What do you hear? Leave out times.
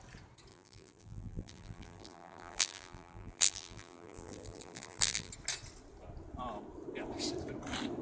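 Sword blade striking a swinging hanging pell.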